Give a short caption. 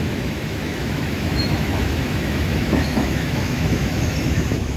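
Old Toshiba-built metro train running along the track, heard from inside the car.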